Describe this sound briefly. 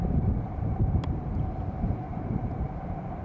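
Steady low rumble of an approaching CSX freight train's diesel locomotives.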